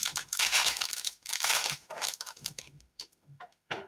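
Foil wrapper of a Panini Flux basketball card pack crinkling and tearing as it is ripped open by hand, in a few short crackly bursts, the loudest about half a second and one and a half seconds in.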